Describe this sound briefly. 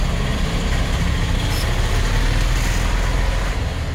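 Steady outdoor rumble, loud and heavy in the low end.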